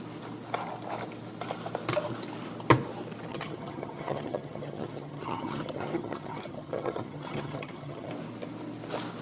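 Hands handling an ATX power supply's loose wires, braided cable sleeving and plastic zip ties: a run of small rustles and clicks, with one sharp click about two and a half seconds in.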